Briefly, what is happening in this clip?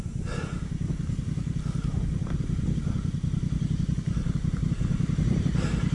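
Honda Africa Twin's parallel-twin motorcycle engine running as the bike rides down a rocky dirt trail, growing gradually louder as it approaches, with a few short knocks.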